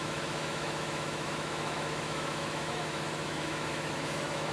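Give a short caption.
TIG welding a stainless steel pipe nipple onto a tank.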